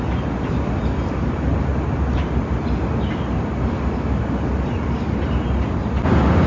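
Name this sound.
traffic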